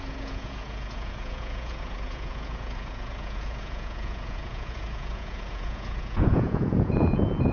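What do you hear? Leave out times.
Level-crossing warning alarm beeping in rapid repeating pulses as the crossing sequence starts.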